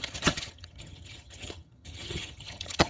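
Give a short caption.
Crinkling and rustling of packaged clothing being handled, with a few sharp clicks in between.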